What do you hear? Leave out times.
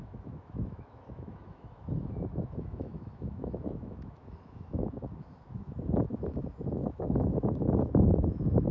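Hoofbeats of a horse cantering on a sand show-jumping arena.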